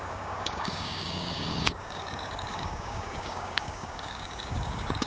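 A pony's hooves thudding softly on grass as it trots and then canters, over steady outdoor background noise with a few light clicks.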